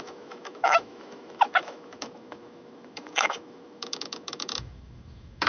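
Scattered clicks and knocks of a metal lighter being set into the plastic basket of a Brookstone ultrasonic jewelry cleaner and the lid shut, then a quick run of small clicks as the control buttons are pressed. Just before the end the cleaner switches on with a steady buzz.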